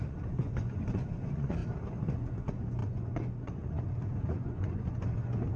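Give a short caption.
Blackpool "Boat" electric tram car running along the track, with a steady low hum under frequent short clicks from the wheels on the rails.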